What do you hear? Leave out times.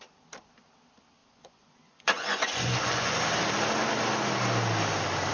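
Jeep 4.0-litre straight-six engine started.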